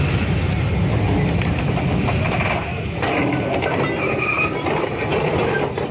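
Freight train at a derailment: a steady engine rumble with clanking metal and short wheel squeals in the second half.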